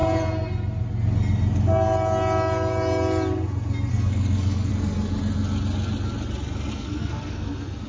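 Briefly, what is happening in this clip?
CSX freight train's diesel locomotive blowing its horn for a grade crossing: long, long, short, long. The blasts sound over the steady rumble of its engines, which grows louder as it approaches.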